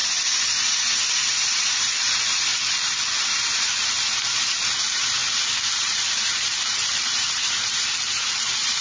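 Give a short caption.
Seasoned meat searing in a hot cast-iron skillet.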